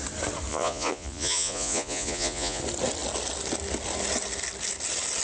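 Rustling and a few light knocks as offerings are handled and taken out of a bag, over a steady high-pitched drone.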